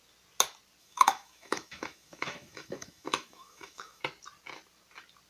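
A hard candy cane being bitten and crunched between the teeth: a run of sharp, irregular crunches, loudest in the first few seconds and growing fainter toward the end.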